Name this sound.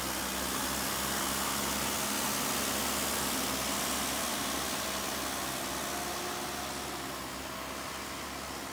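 backhoe loader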